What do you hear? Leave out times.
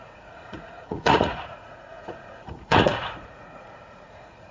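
Paslode framing nailer firing nails through OSB sheathing into the wall studs: four sharp shots, unevenly spaced.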